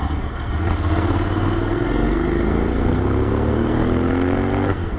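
Royal Enfield Interceptor 650's parallel-twin engine pulling under acceleration, heard from the rider's seat. Its pitch rises steadily for about four seconds, then drops briefly around four and a half seconds in as if for a gear change, and picks up again.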